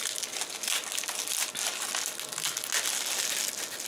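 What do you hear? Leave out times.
Packing material rustling and crinkling as hands dig through a box of crinkle-cut paper shred and lift out wrapped items.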